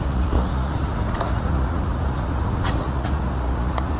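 CTS tram close by, giving a steady low hum and rumble with a few faint clicks.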